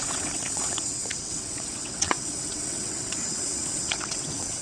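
Steady high-pitched chorus of insects, with scattered small clicks and pops over it and one sharper click about two seconds in.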